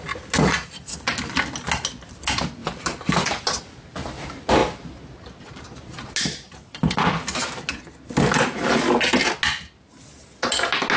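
Small metal parts clinking and clattering as someone rummages through a box or drawer of bits, in short irregular bursts.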